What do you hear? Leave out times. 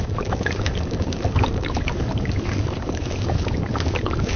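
Steady rushing noise like running or pouring water, unchanging throughout, with a low steady hum underneath: the masking sound bed of a subliminal track.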